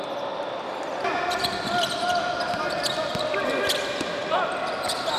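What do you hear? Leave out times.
Basketball bouncing on a hardwood court during live play, with players' and coaches' voices calling out across the gym.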